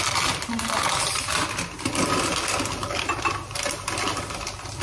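Clear plastic bag of peanuts crinkling and crackling as it is handled, in dense irregular bursts.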